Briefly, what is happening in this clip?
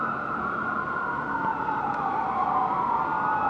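Emergency sirens of a fire engine and an ambulance wailing.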